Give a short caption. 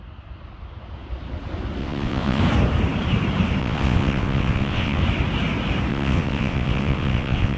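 Two Shinkansen bullet trains passing straight through a station at close to 300 km/h, one after the other.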